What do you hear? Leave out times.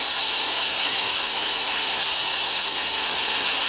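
Abrasive sandblasting of steel plate: a loud, steady hiss of compressed air and grit from the blast nozzle, running without a break.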